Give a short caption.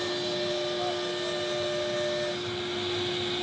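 CNC router spindle running with a steady whine as the bit cuts grooves into a sheet of board, over a steady hiss of cutting and dust extraction.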